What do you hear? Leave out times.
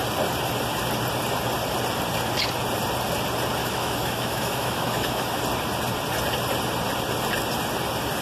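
Steady rain falling, an even hiss with no letting up.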